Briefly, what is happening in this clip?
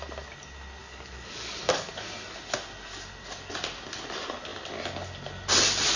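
Hands opening a boxed toy's packaging: scattered clicks, taps and rustling of cardboard and plastic.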